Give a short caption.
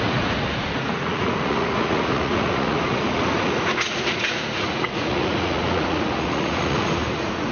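Trolleybus passing in street traffic.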